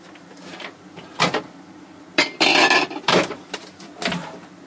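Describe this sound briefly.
Kitchenware being handled: a few sharp knocks and clatters and a short rustle.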